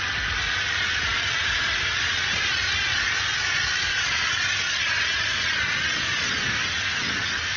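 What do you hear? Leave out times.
Pressure-washer lance spraying a steady hissing jet against an excavator's foam-covered steel arm and tracks, the hiss wavering slightly as the spray moves over the metal.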